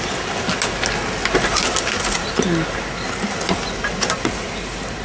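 Scattered light clicks and crackles of thin plastic packing strips being handled and pressed into place while gluing with a hot glue gun, at irregular intervals.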